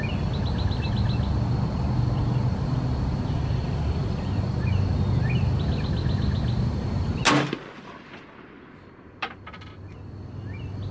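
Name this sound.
rifle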